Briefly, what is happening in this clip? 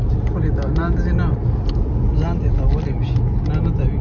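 Steady low road and engine rumble inside a moving car's cabin, its tyres running on a wet road, with faint talk now and then.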